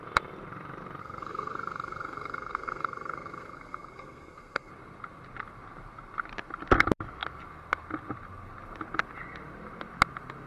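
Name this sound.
road traffic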